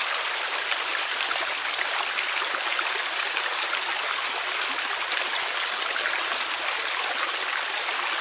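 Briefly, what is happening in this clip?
Small garden waterfall spilling into a koi pond: a steady, even splashing rush of falling water, bright and hissy with little low rumble.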